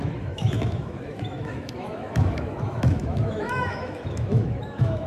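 Basketball dribbled on a hardwood gym floor, a run of low bounces about two a second, with sneakers squeaking on the court about three and a half seconds in and voices of spectators and players in the reverberant gym.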